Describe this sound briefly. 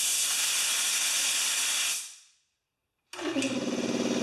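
Compressed air hissing out of an over-pressured air-compressor tank as it is bled down from about 140 psi.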